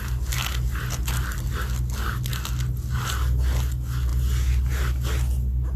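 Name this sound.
rag rubbing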